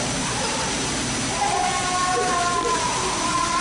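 A faint, high-pitched voice-like sound, drawn out for about two seconds in the second half, over quiet room tone.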